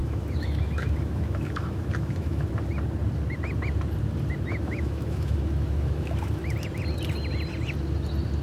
This is the sound of six cygnets, recently born to a pair of swans whose nest is up in the top lake. Their tiny sounds and beautiful little fluffy bodies hold huge appeal for everyone who is excited about the arrival of spring. Many people were taking photos of the swans and stopping to admire the little family. Recorded with a pair of Naiant X-X microphones.